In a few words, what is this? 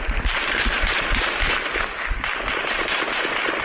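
gunfire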